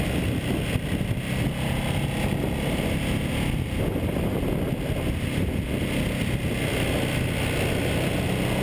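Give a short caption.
Ducati Multistrada 1200S's L-twin engine running steadily at cruising speed through the bends, heard from a GoPro mounted on the bike, with wind rushing over the camera.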